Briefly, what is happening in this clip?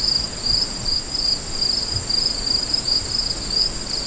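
Evening chorus of crickets and other insects: a fast, pulsing high trill with a steady, higher-pitched tone above it, broken by a few soft low knocks.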